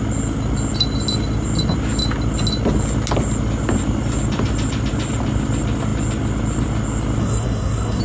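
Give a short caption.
A steady low engine-like hum.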